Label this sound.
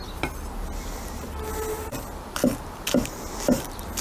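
knife chopping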